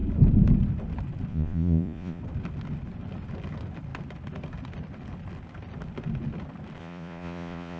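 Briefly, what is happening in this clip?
Steady rain falling on an RV's roof, with thunder rumbling.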